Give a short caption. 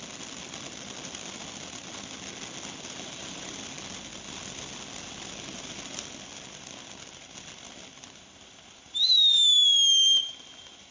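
A 500 g multi-effect firework fountain spraying sparks with a steady hiss.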